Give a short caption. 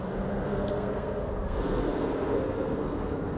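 Steady low rumble and hum of road traffic crossing the bridge overhead, with a few faint clicks.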